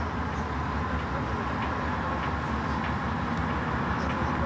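Running noise of a rubber-tyred metro train at speed, heard from inside the driver's cab: a steady rumble with a faint motor whine and a few light clicks.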